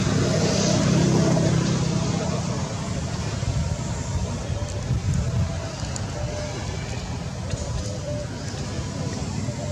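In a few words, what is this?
motor vehicle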